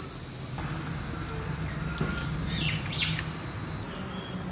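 Steady high-pitched chorus of insects, with a few faint scrapes and knocks of a metal spatula in a brass pot.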